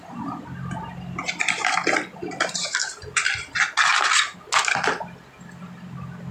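Crinkling and rustling as a cream tube and its packaging are handled, in several short bursts from about one and a half seconds in until about five seconds in.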